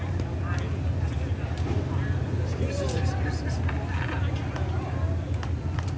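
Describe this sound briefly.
Indistinct chatter of nearby spectators over a steady low rumble.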